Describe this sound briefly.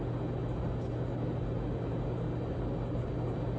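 A 52-inch Hunter Original ceiling fan with an oil-bath PSC motor and four blades running steadily. A low motor hum sits under the even rush of air from the blades.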